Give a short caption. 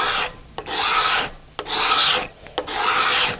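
Single-edge razor blade, sharpened with a small burr turned up on each side, used as a hand scraper on a wood block.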